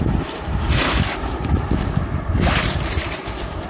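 Rustling of saree fabric being handled and moved about, in two swells about a second in and near three seconds, over low handling bumps and rumble on the phone's microphone.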